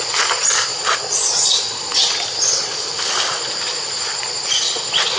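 Steady high-pitched insect chirring in the forest, with a few short faint rustles and clicks in the first half and once more near the end.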